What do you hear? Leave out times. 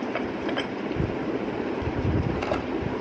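Steady rumbling background noise.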